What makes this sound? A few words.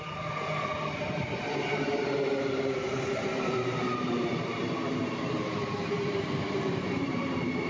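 electric train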